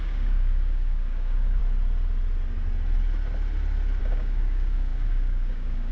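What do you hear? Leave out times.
Jeep Wrangler's engine running as the vehicle crawls off-road, with a steady deep rumble.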